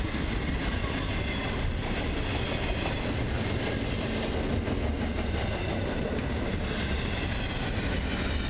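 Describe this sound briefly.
Double-stack intermodal freight cars of a long train rolling past on the track, with steady wheel-on-rail noise that keeps on without a break.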